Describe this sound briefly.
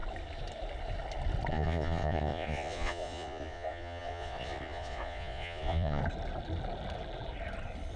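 Scuba regulator breathing recorded underwater.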